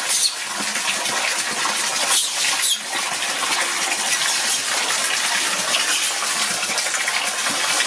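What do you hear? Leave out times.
A steady stream of water pouring into a large stainless-steel basin already full of water, a continuous splashing gush.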